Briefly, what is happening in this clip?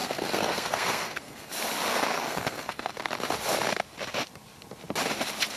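Footsteps crunching in dry snow, with clothing rustling close to the microphone, broken by two short pauses.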